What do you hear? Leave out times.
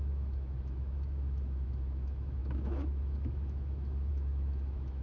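Steady low rumble inside a car driving on a rain-soaked highway: engine and road noise, with the light hiss of tyres on wet pavement.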